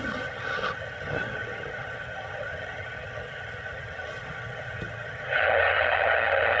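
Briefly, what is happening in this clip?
Yaesu FT-857D HF transceiver receiving on 40-metre LSB through its speaker.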